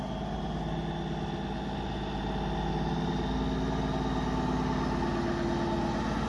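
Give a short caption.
The 1992 Freightliner FLD120's Cummins N14 six-cylinder diesel engine running steadily, with a thin whine that slowly rises and falls in pitch.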